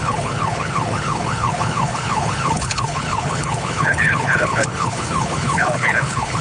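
Police siren in a fast yelp, rising and falling about three times a second without a break, heard from inside a moving patrol car over the steady rumble of its engine and tyres.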